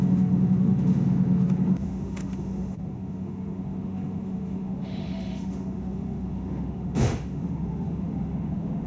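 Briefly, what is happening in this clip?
Cabin sound of a KiHa 185 diesel railcar under way: the diesel engine drones steadily under power.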